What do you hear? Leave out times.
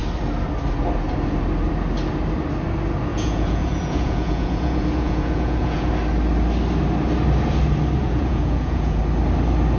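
Cummins L9 diesel engine and ZF EcoLife six-speed drivetrain of a 2021 Nova LFS transit bus running under way, heard inside the cabin near the rear-mounted engine, with road noise. The engine note shifts in pitch a few times.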